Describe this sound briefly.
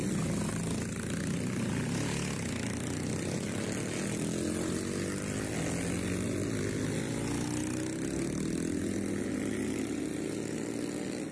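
Motorcycle engine running under way, its pitch rising and falling continually with throttle and speed.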